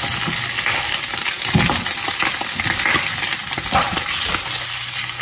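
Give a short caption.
Pork and potato slices sizzling in oil in a nonstick frying pan, with the clicks and knocks of a plastic spatula stirring against the pan.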